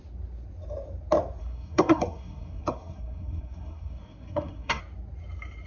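A large glass mixing bowl knocking and clinking against a granite countertop several times while pie dough is pressed in it and turned out, the sharpest knock a little over one and a half seconds in. A steady low hum runs underneath.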